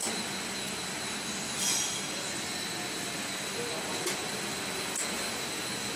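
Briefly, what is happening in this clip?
FTPEG 1000 compound air-bubble film machine running with a steady mechanical noise and a faint high whine, broken by four sharp clicks.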